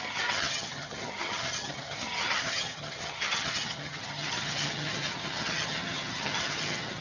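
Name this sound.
packaging machine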